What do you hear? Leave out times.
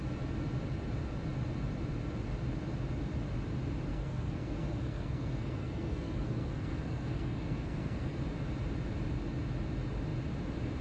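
Steady cabin noise of a jet airliner in flight, heard from a window seat: a low engine hum and rushing airflow, with a faint steady whine above it, as the plane descends toward landing.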